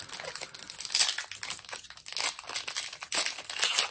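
Foil Pokémon booster pack wrapper crinkling in the hands in irregular rustles as it is worked open.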